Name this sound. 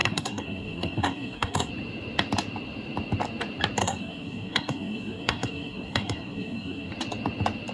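remote control buttons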